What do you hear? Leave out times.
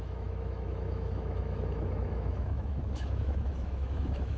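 Steady low rumble of a fishing boat's engine mixed with wind buffeting the microphone, growing slowly louder.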